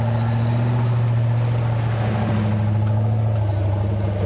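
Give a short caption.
Jeep engine running steadily as it drives along an off-road trail.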